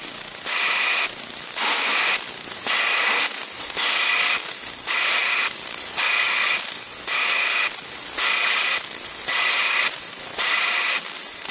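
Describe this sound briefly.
Vibrating sieve machine running with its ultrasonic system switched on.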